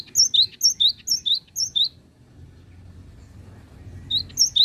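Cinereous tit (gelatik batu) singing: two runs of loud, high, quickly repeated two-note phrases, each run about two seconds long, with a short pause between them.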